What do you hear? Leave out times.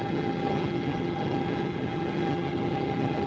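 Boeing 777-300 jet engines and airflow heard from inside the passenger cabin in flight after takeoff: a steady, loud drone with a constant high tone over a low hum.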